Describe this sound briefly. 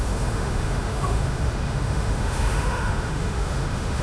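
City street traffic: a steady low rumble of passing vehicles.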